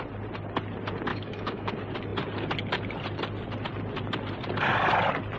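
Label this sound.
horse hooves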